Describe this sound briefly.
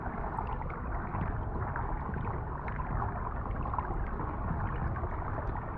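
Steady rumble of a wildebeest herd stampeding over dry, dusty ground, many hooves blurring into one dull noise.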